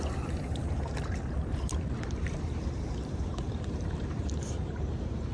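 Steady low rumble of wind and water noise, with a few faint clicks.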